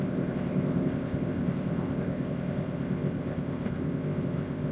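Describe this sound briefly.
Steady cabin noise of a Boeing 737-800 taxiing, heard from inside the cabin over the wing, with its CFM56-7 engines running at low power and a constant low hum.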